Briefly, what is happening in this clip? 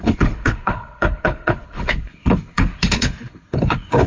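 Carpentry work on wood.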